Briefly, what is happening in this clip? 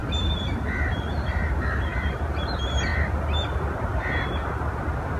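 Birds calling in the trees.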